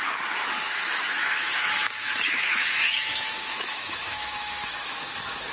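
HO scale model train running along the track: a steady mechanical whir and rattle of small wheels on the rails, with a faint thin whine from about a half to four and a half seconds in.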